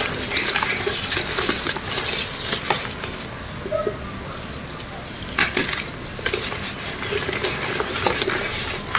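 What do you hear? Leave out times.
Hands squeezing and rubbing loose white powder around ring-shaped moulded blocks, giving soft powdery crunching and rustling. A few sharper cracks or knocks stand out.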